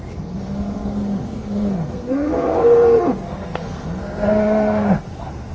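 Cows mooing, several drawn-out calls one after another with some overlapping; the loudest is a higher, rising moo about halfway through, and another loud one near the end cuts off suddenly.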